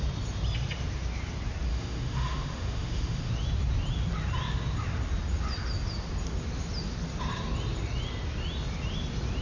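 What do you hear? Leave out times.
Wild songbirds singing: short high chirps, descending notes and quick trills.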